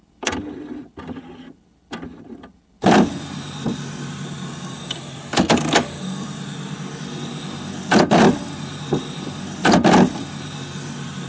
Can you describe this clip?
Sound effects > Objects / House appliances
Recording of the complete cycle of a Canon Pixma TS3720 all-in-one printer. To get this recording, the microphones were placed inside the edge of the printer. Then we set the printer off. Do not attempt this yourself without an expert assisting you, as I had a printers expert with me when setting this up.